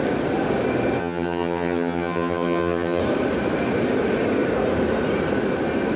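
Steady, even background din of a large indoor hall, with no clear words or distinct events.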